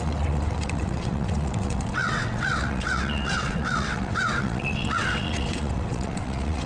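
A crow cawing in a quick run of about eight harsh calls, starting about two seconds in, with another run beginning right at the end, over a steady low rumble.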